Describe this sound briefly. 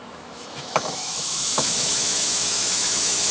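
Bench grinder with a wire wheel switched on.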